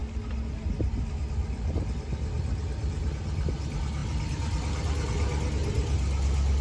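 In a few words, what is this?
car engine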